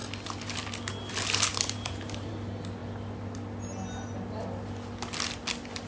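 Two brief bursts of rustling and crinkling, the louder about a second in and another near the end, over a steady low hum.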